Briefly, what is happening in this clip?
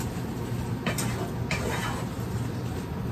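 Wooden spatula scraping and knocking against a skillet as a ground-meat mixture is stirred: about six short, irregular strokes.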